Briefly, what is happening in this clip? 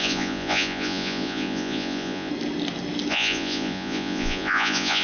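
Tongs stirring and pulling apart cooked meat in the juices of a crock pot: faint wet squelches and light clicks.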